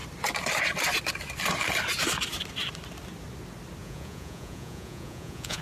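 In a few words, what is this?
foil wrapper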